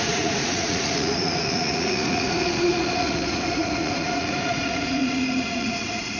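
ICE 3 high-speed electric train braking to a stop along the platform: a loud rumble of wheels on rail under an electric whine that falls steadily in pitch as the train slows, with thin steady higher tones above it. The sound eases slightly near the end.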